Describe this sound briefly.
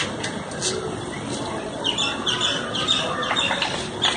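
Scattered light clicks and taps of hard plastic being handled as the nose cap is unscrewed from a mini rotary grinder whose motor is off.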